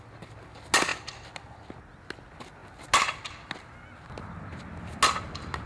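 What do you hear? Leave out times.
Softball bat hitting tossed pitches in batting practice.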